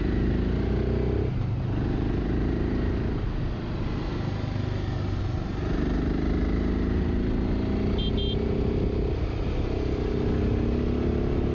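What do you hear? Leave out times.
BMW G650 Xcountry's single-cylinder engine running while riding, over a steady rush of wind and road noise.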